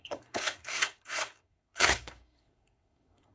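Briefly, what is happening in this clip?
Cordless drill-driver running in several short bursts, driving screws into the plastic housing of a nail gun.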